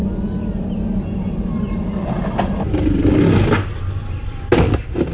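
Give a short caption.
Skateboard landing on concrete: a low steady rumble.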